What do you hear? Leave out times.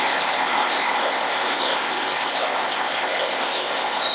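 Steady background hum of distant road traffic.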